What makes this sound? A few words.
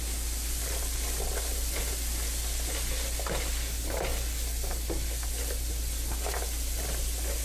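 frying pan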